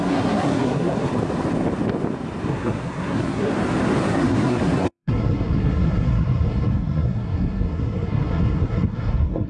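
Ocean waves breaking and surf churning, with wind buffeting the microphone. The sound cuts out for an instant about halfway through, then carries on.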